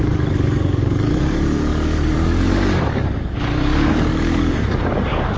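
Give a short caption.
Adly Hurricane 500S quad engine running under load as it is ridden off-road, its note rising and falling with the throttle and briefly dropping off a few times as gears are shifted, with wind and dirt noise over it.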